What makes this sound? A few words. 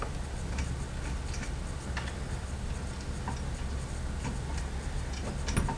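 metal parts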